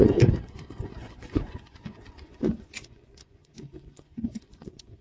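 Handling noise from a fishing rod and conventional reel: light knocks, rubs and ticks of hands and gloves on the reel. A denser cluster comes just after the start, then only scattered single clicks.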